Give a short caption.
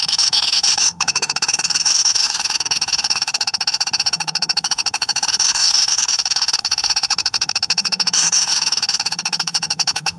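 Shrike nestlings begging: a continuous, fast, raspy churr of high-pitched calls.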